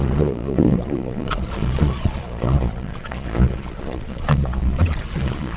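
Wind buffeting the microphone and choppy water slapping the hull of a small boat, with irregular low thumps every second or so.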